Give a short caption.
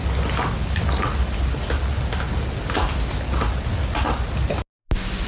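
French bulldog puppy licking and smacking its lips after a yawn.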